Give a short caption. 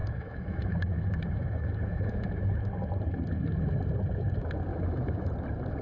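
Muffled underwater noise from a camera beneath the surface: a steady low rumble with air bubbling out of Sea Trek diving helmets.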